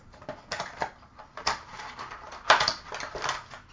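Hockey trading cards and their packaging being handled: a run of irregular clicks, taps and rustles, the sharpest about two-thirds of the way through.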